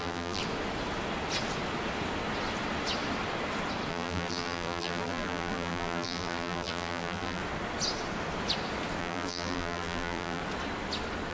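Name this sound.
bird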